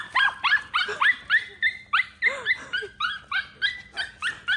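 Pomeranian whining and yelping in rapid, high-pitched cries, about four a second: excited calls while it waits for its owner to come to it.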